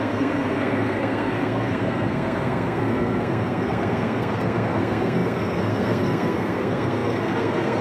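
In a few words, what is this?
helicopter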